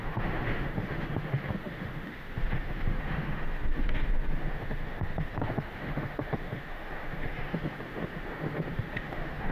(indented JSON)
{
  "title": "Anyksciai, Lithuania, hydrophone",
  "date": "2021-11-01 15:35:00",
  "description": "River flow sound throught underwater microphones",
  "latitude": "55.50",
  "longitude": "25.07",
  "altitude": "69",
  "timezone": "Europe/Vilnius"
}